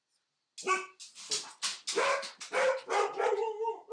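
A dog barking repeatedly in quick succession, about three barks a second, starting about a second in: barking at someone who has come to the door.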